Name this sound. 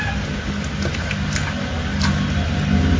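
rooster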